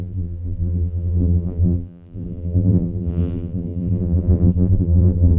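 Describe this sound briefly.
Footsteps of a person and a leashed dog on a gravel road.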